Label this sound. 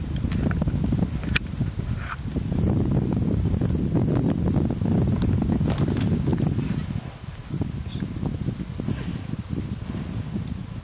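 rustling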